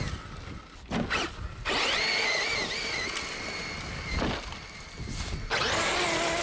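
Traxxas Maxx Slash RC truck on a 6S battery running hard: its brushless motor and drivetrain whine at a high pitch that rises and falls with the throttle, over the hiss of the tires spinning in dirt and gravel. The whine cuts out a few times as the throttle is let off, and there is a sharp knock about a second in.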